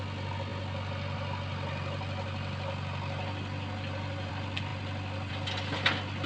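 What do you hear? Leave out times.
JCB backhoe loader's diesel engine running steadily while its backhoe digs and swings.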